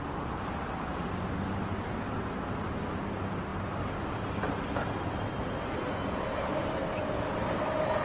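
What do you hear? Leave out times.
Steady background noise of a large exhibition hall.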